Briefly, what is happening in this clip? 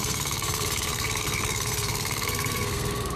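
Small motor running steadily, driving a toy-scale roller press by belt as a green stalk is crushed through the rollers.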